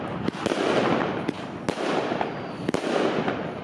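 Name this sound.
firework cake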